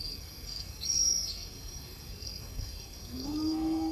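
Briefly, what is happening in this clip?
Wild savanna ambience.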